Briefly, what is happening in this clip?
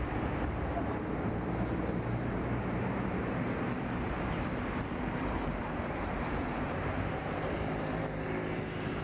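Busy city street traffic: cars, vans and motorbikes running and passing in a steady mix of engine and tyre noise.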